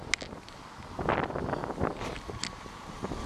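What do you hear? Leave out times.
Wind buffeting the camera's microphone, with a few brief knocks along the way.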